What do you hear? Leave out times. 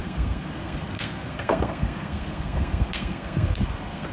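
Fresh water mimosa stems snapped by hand into short pieces: about a dozen crisp, sharp snaps at irregular intervals.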